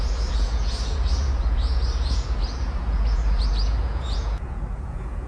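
Small birds chirping outdoors: a quick run of short, high chirps that cuts off abruptly about four and a half seconds in, over a low rumble.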